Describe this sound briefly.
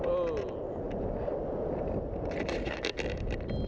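Airflow rushing over the microphone of a camera carried by a paraglider in flight: a loud, steady low rumble. A few times, runs of short high beeps from the paragliding variometer.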